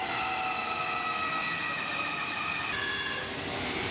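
Mafell portable band saw running and cutting through a thick glued-up timber beam: a steady motor whine over a noisy rush, its pitch changing about two and a half seconds in.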